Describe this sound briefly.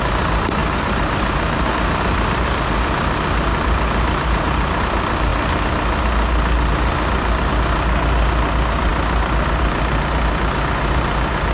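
Steady low rumble of road vehicles idling at the closed crossing.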